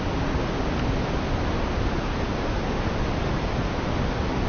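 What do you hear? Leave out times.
Steady, even hiss of recording noise from an open microphone, with no other sound on top.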